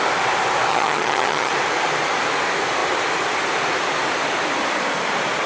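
Steady rush of falling water, an even hiss with no breaks.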